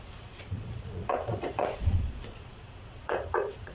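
A screwdriver clicking against the plastic air-filter housing cover and its screws as they are checked for tightness: a few faint taps, two a little after one second and two more after three seconds.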